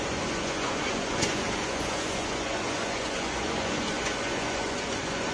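Hot stones and chestnuts scraping and rattling as they are stirred with perforated steel ladles in a big steel roasting pan, a steady gritty noise. A sharp clack of metal on metal comes about a second in.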